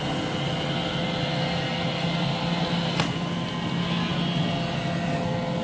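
iRobot Roomba i7 robot vacuum running on carpet: a steady motor and suction hum with a few constant tones, and one short click about three seconds in.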